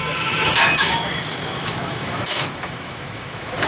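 Cooking utensils knocking and clattering at a paratha griddle stall: a sharp knock about half a second in, another just after, and a third near the middle, over a steady hiss of frying on the hot griddle. The hiss drops away for about a second and comes back abruptly near the end.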